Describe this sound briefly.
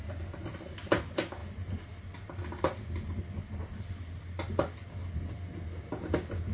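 Clicks and knocks of a Roomba's plastic chassis and screwdrivers being handled on a tabletop, over a steady low hum.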